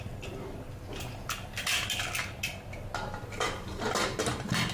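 Metal clanks and clicks of a pressure cooker lid being fitted and closed on the aluminium cooker: about nine separate knocks over a few seconds.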